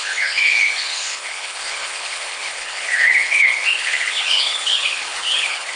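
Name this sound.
bird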